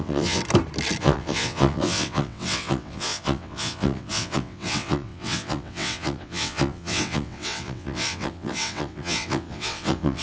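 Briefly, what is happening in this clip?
Ratchet wrench clicking as it turns the threaded spindle of a MacPherson strut spring compressor clamped on a coil spring.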